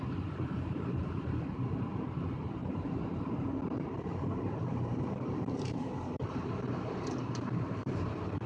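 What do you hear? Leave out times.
Steady low rumble of a car's engine and cabin noise from inside the car, with a faint low hum.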